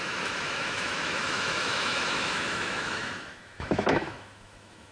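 Chicken pieces and onions frying in a pot, a steady sizzle that dies away about three seconds in. A short clatter of knocks follows about a second later.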